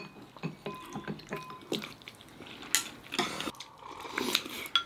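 Eating at the table: chopsticks and a spoon clinking against bowls, with a few short ringing clinks, and wet liquid sounds from the soup being spooned and eaten.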